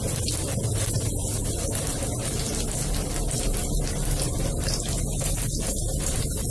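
Hot oil sizzling and crackling steadily around batter-coated brinjal (eggplant) slices shallow-frying in a pan.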